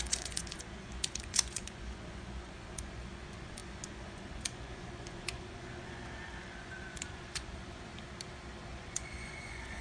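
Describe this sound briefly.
Scattered crinkling and small clicks from handling during macaron filling, over a faint steady room hum.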